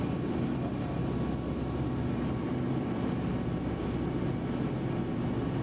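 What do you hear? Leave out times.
Steady drone of propeller aircraft engines in flight, unchanging in pitch and level.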